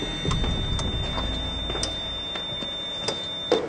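Patient monitor sounding a steady high alarm tone that cuts off just before the end, over a low rumble and a few sharp clicks: the alarm for the patient's atrial fibrillation.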